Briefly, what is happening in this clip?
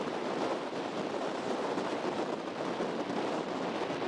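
Powerboat running at high speed over choppy water, heard as a loud, steady rush of wind buffeting a microphone on the bow, mixed with engine noise and water spray.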